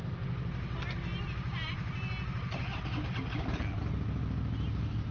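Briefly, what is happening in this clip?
Motorcycle engines idling amid road traffic, a loud, steady low rumble.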